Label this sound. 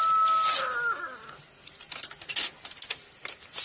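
rooster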